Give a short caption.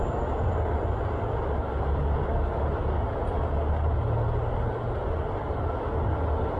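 Steady rush of wind over the microphone of a moving bicycle, with its tyres rolling on an asphalt path and uneven low buffeting throughout.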